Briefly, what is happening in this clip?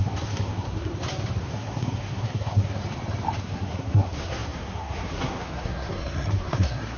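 Steady low rumble of wind buffeting the microphone and tyre noise from a moving e-bike, broken by a few sharp knocks.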